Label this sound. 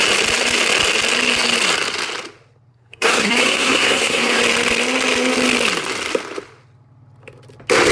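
blender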